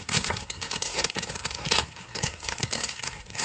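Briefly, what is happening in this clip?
Clear plastic bag of LEGO pieces crinkling as it is handled and opened by hand, with many small clicks and rattles of the plastic parts inside.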